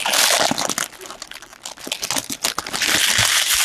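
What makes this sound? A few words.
foil wrapper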